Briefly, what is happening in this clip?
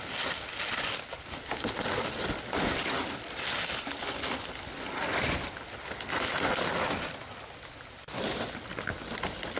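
Palm fronds rustling in irregular bursts as they are handled and laid over a bamboo roof frame for thatch.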